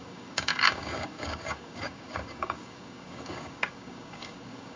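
Bolts and nylock nuts being fitted by gloved hands to the end cap of a Coats tire machine's rim clamp air cylinder: a run of irregular metal clicks and short scrapes, densest in the first three seconds, with one more click about four seconds in.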